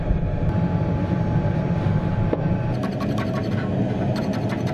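Steady drone of the melting furnace's blower. From about three seconds in, quick scraping and rasping strokes are laid over it.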